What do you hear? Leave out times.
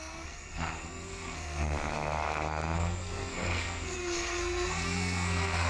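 Align T-rex 550 electric RC helicopter in flight: its motor and main rotor drone and whine, the pitch repeatedly rising and falling as it manoeuvres, with a few sharp clicks along the way.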